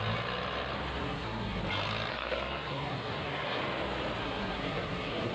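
A tractor's engine idling steadily, a constant low hum under dense outdoor noise.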